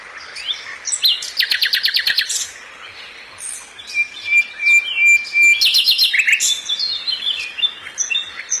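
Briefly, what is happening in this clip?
A small bird singing: repeated bursts of rapid high chirps and trills, separated by short pauses.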